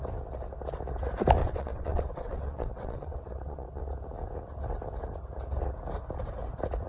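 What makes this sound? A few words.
car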